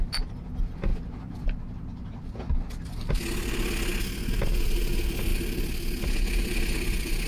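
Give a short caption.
A few light clicks and taps of small steel parts handled on a towel.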